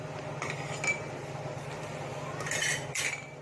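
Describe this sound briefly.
Metal scooter CVT parts clinking against each other and the basin as they are handled and washed in gasoline.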